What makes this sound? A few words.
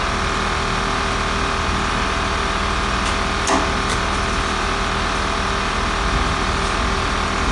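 rubber band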